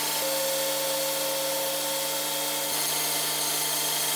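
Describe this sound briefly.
Mebor band sawmill running, its blade cutting through an English oak log, in several stretches that change suddenly in tone.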